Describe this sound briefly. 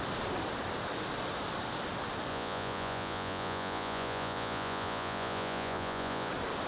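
Steady rushing of airflow over a Mobius action camera mounted on a radio-controlled glider in flight. A faint high whine comes and goes several times.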